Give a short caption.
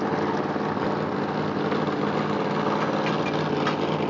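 Vehicle engines idling steadily, with voices in the background.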